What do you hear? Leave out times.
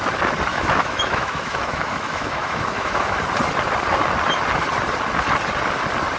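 Passenger train running along the rails, a steady noise of wheels and moving air heard from on board.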